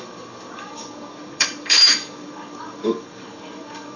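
A metal spoon clinking against kitchen dishes: a sharp click about one and a half seconds in, a louder, ringing clatter just after, and a softer knock near the end.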